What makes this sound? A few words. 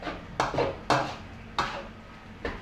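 wok spatula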